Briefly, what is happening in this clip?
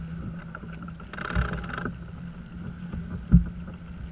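Small sailing yacht under sail: water and wind noise along the hull with a steady hum underneath. Now and then there are sharp knocks and rattles from the lines and deck fittings as the sheets are handled.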